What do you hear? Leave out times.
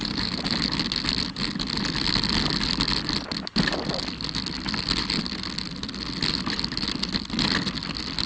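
Mountain bike riding fast down a rocky, gravelly trail: a steady rumble of tyres over the stones, with frequent small knocks and rattles from the bike.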